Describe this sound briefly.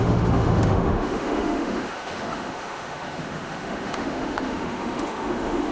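Car engine and road noise heard from inside the moving vehicle.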